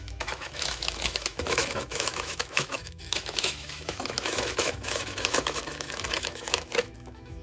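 Clear plastic zip-top bags and packaging crinkling and rustling against tissue paper as small packaged items are pressed and rearranged inside a small box, dying down near the end.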